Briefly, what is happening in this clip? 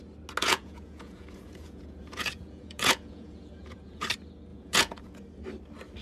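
Scattered sharp clicks and knocks of hard plastic as Kydex holsters and an airsoft pistol are handled and set down on a work mat, about a dozen in all.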